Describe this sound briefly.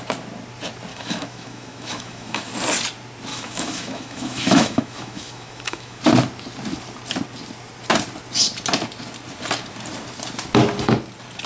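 Paper and thin card rustling and crinkling as a cat plays in a rolled paper sheet and among loose brochures.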